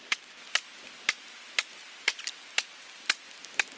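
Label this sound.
rain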